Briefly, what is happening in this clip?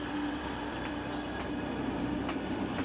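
DB Class 612 diesel multiple unit pulling out and passing close by, its diesel engines running with a steady hum, with a few sharp clicks of the wheels over rail joints. The sound swells as the train passes.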